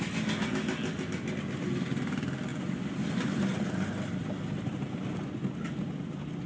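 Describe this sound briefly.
Vehicle engine running at low speed with tyre and cab rumble, heard from inside the cab as it drives slowly over a dirt track.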